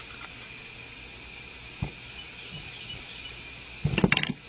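Steady high chirring of insects, with a single knock about two seconds in and a brief loud clatter of knocks and scraping about four seconds in.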